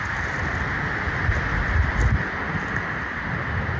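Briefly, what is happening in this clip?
Wind buffeting the microphone outdoors: low rumbling gusts and a steady rushing hiss.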